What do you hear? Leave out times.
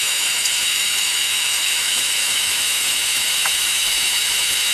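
Hand hammer striking a glowing 5160 steel knife blade on an anvil.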